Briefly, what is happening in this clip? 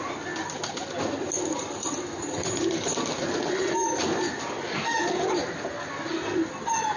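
Pigeons cooing in repeated low calls.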